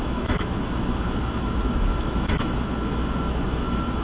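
Two faint computer mouse clicks about two seconds apart, each a quick press-and-release double tick, as items are clicked in a software menu.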